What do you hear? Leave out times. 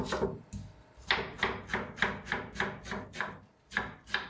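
Chef's knife chopping onion on a wooden cutting board: fast, even runs of knife knocks on the wood for much of the time.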